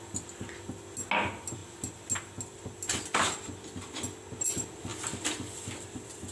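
An animal whining: two short calls sliding down in pitch, about two seconds apart, over a steady low hum and scattered light clicks.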